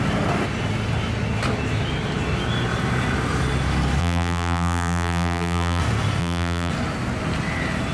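Steady engine noise from aircraft and ground vehicles, with a deeper rumble swelling in the middle and a single sharp click just under two seconds in.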